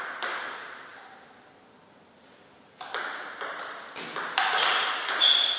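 Table tennis ball clicking off paddles and table: two sharp knocks at the start, then from about halfway a rally of quick clicks, two to three a second, growing louder.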